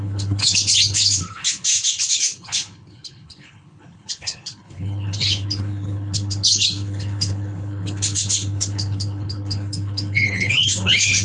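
A lovebird chick about four weeks old, still hand-fed, giving rapid high-pitched begging calls as it takes food from a syringe. The calls come in clusters with a pause about a second in, and a steady low hum runs underneath, dropping out during that pause.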